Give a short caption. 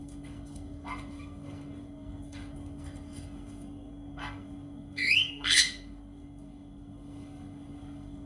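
Pet parrot giving short, harsh squawks.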